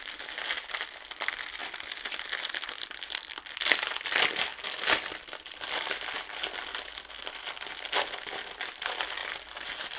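Clear plastic packaging crinkling and rustling as a sleeve of small plastic bags of diamond painting drills is handled and pulled open, with louder crackles about three and a half to five seconds in.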